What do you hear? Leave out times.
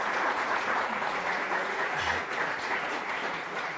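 A group of people applauding steadily, a round of congratulatory clapping.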